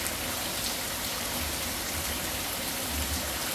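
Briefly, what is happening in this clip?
Steady rain falling, an even hiss of drops with a few soft low thumps now and then.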